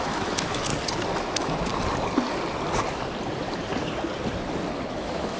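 Shallow creek water rushing steadily over a rocky riffle, with a few light clicks scattered through it.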